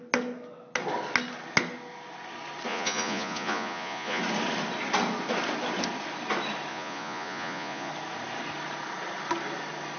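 A few sharp, ringing metallic knocks on a metal can, about two a second, then the can's liquid resin component pouring steadily into a plastic container.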